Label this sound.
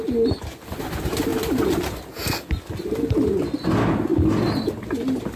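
pigeon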